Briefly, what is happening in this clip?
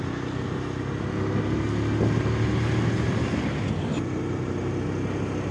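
Engine of a moving road vehicle running steadily as it drives along.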